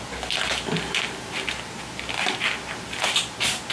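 Parchment paper pattern crinkling and rustling in faint, irregular crackles as it is handled and pins are pushed through it into cotton fabric.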